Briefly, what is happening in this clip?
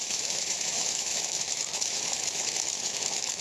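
Popcorn kernels popping in a large open kettle while a wooden paddle stirs them: a dense, rapid crackle of pops over a steady engine-like drone.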